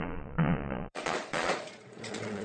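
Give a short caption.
Rifle fire from 5.56 mm M4 carbines on a firing line: separate sharp shots at uneven intervals.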